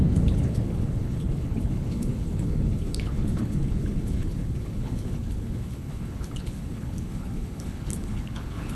A strong storm on the very poor village of Garnarich. We wait below a small bridge and near a small river. We are wet and cold.
Armenia, 10 September 2018